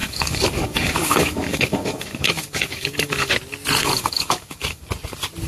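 Scattered clicks, knocks and rustles of a portable water pump and its plastic hose being handled in dry grass, with one sharp knock about one and a half seconds in.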